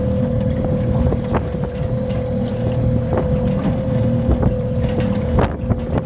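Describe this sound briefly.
Strong gusting wind buffeting the microphone, with a steady tone held at one pitch throughout, typical of wind singing in a sailboat's rigging, and irregular sharp clicks and taps.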